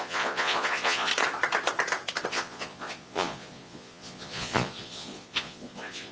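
The last scattered hand claps of a round of applause dying away, then papers being shuffled on a table with a few light knocks.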